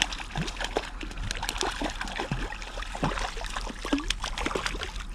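A hooked trout splashing at the water's surface as it is played on a fly rod toward the net: a run of short, irregular splashes.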